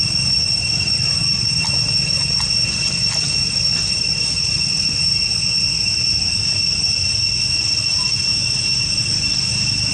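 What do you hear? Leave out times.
Insects droning steadily at one high, unchanging pitch over a low, steady rumble, with a few faint clicks.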